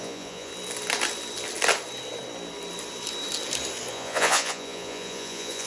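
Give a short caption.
Dyson V8 cordless stick vacuum running steadily with a thin high whine as its cleaner head is pushed over concrete and carpet. Several sharp clicks and rattles come through as bits of debris are sucked up.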